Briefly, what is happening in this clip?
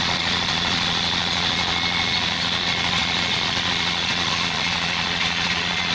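A belt-driven band sawmill running steadily.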